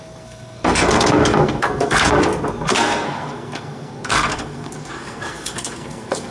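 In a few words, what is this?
door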